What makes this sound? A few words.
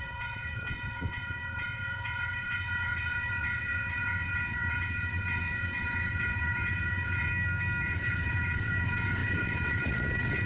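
freight train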